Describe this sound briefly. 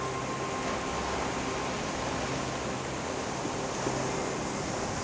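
Sea surf washing steadily over rocks, a continuous rushing noise.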